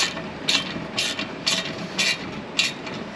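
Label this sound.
ratcheting screwdriver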